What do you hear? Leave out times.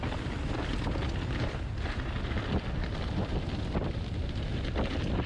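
Wind buffeting a chest-mounted action camera's microphone as a Canyon mountain bike rolls fast down a dirt trail, with steady tyre noise and frequent knocks and rattles from the bike over bumps.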